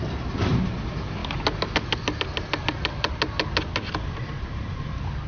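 Engine oil draining from a bottle through a funnel into a scooter engine's oil filler, under a steady low rumble. In the middle comes a fast, even run of sharp clicks, about six a second for some two and a half seconds.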